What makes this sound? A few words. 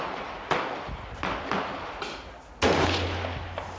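gunfire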